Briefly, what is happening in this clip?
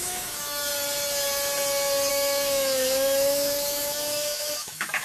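Angle grinder running with a thin disc cutting through the wall of a plastic jerrycan: a steady motor whine over a cutting hiss, its pitch sagging a little as the disc bites.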